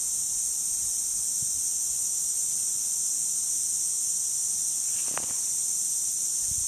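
Steady high hiss of water spraying from lawn sprinklers, with one brief click about five seconds in.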